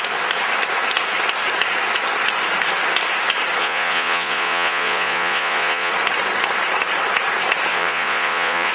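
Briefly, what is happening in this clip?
Audience applauding at the close of a talk: dense, steady clapping of many hands.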